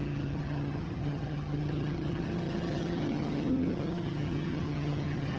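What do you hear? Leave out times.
Motocross bikes' engines revving, their pitch rising and falling again and again through gear changes and throttle.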